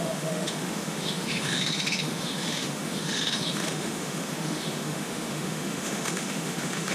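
Small garden birds' wings fluttering as they fly to and from a bird bath, in two short bursts about one and a half and three and a half seconds in, with a run of lighter wingbeats near the end as a larger bird lands on the rim.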